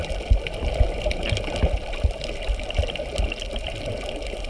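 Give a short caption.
Muffled underwater noise picked up by a camera held below the surface: a steady water wash with many irregular low thumps and knocks.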